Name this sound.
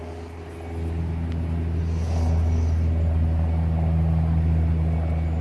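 engine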